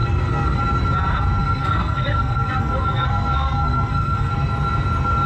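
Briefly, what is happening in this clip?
Railway level-crossing warning alarm sounding a steady two-note tone.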